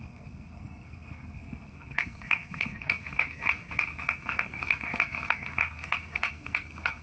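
One person clapping close by, starting about one and a half seconds in and keeping up an even beat of about three claps a second.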